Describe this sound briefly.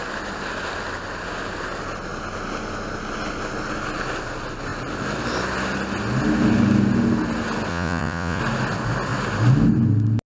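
Pond aerator fountain spraying: a steady rush of falling water.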